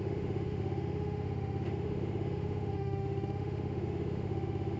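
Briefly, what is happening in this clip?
The 24-horsepower Honda V-twin engine of a Wacker Neuson RD12 vibratory road roller, running steadily.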